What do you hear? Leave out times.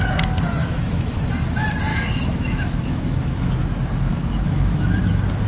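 A rooster crowing faintly a few times, with other chickens, over a low steady rumble.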